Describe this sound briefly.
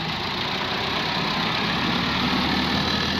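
Massey Ferguson 385 tractor's diesel engine running hard while the tractor pushes sand with a front blade.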